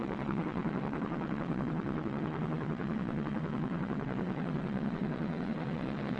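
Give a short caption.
A UH-1 Huey medevac helicopter's turbine and rotor making a loud, steady drone in flight.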